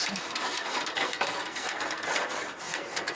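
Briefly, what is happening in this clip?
Grill brush scrubbing the hot cast-iron grate of a Weber Genesis II gas grill in rapid back-and-forth strokes, a fast, continuous scraping: the preheated grate being cleaned before it is oiled.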